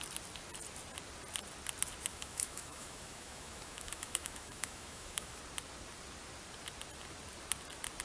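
Gray squirrel chewing and cracking food: quick, sharp crunchy clicks in irregular clusters.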